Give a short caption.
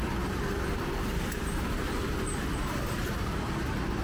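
Steady urban road traffic: passing cars and other motor vehicles, engines and tyres running together.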